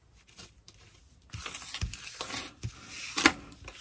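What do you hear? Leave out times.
Small thin metal cutting dies being handled and sorted by hand: irregular light clicks and clinks as they tap against each other and the table, with short rustles of handling in between.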